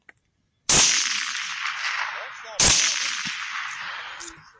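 Two gunshots about two seconds apart, each very loud and sharp, followed by a long echo dying away over about two seconds.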